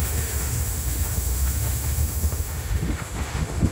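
Footsteps on a sandy dirt trail, with a low steady rumble underneath.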